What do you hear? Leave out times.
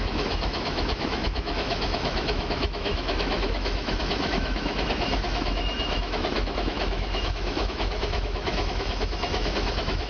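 Train running at speed on the track: a loud, steady, fast clatter of rapid knocks with a faint hum underneath.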